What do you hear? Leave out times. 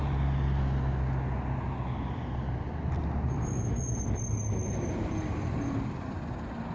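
Credo coach bus diesel engine running amid road traffic.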